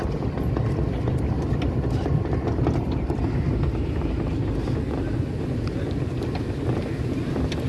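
Steady low rumble of wind buffeting the microphone, with faint voices behind it.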